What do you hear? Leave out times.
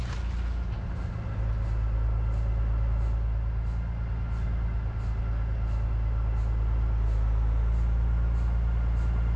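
Loaded truck's engine running steadily with a deep, low drone as it drives along a gravel road.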